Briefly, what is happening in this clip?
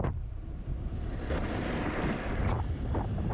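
Wind buffeting a GoPro action camera's microphone while moving across open snow behind a kite, a dense rumbling rush with a few brief lulls.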